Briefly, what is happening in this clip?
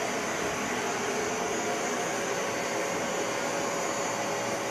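Bissell ProHeat 2X Revolution Pet Pro upright carpet cleaner running steadily as it is worked over the carpet, its suction motor giving a steady whine.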